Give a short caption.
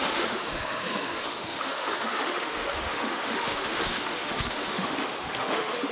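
River water rushing steadily over a shallow riffle.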